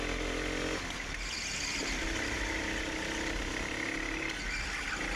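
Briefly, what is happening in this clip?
Go-kart engine heard onboard.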